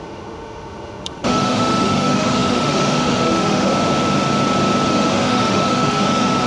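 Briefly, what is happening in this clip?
Steady hum of a stationary double-deck electric train's auxiliary equipment idling, with a constant high whine over a low drone.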